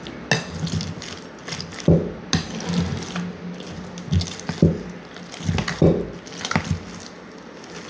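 Metal spoon stirring a wet mixture of ground liver, ground almonds, eggs and parsley in a glass bowl: irregular squelches and clinks of the spoon against the glass, the loudest about one and a half, four and a half and five and a half seconds in. It is the stuffing being mixed until it comes together.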